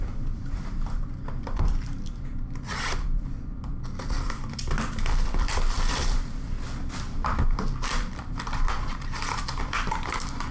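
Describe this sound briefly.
Hockey card pack wrappers being torn open and crinkled by hand, in scattered short rustles.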